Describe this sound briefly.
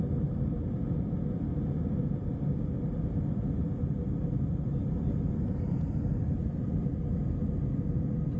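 Steady cabin noise of a jet airliner in flight: a constant low rush of engines and airflow, with a faint steady hum running through it.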